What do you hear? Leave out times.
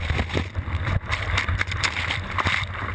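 Breaking surf and rushing whitewater heard through a board-mounted GoPro's waterproof housing, with a heavy low rumble of wind and water buffeting the camera and splashes washing over the lens.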